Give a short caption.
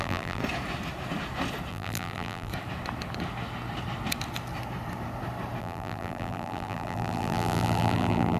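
Narrow-gauge passenger coaches of the Cumbres & Toltec steam train rolling past, steel wheels clicking and clattering over the rails and road crossing.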